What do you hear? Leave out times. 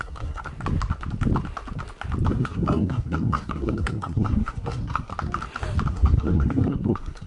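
Two harnessed ponies walking on a tarmac lane, their hooves clip-clopping in a steady, even rhythm.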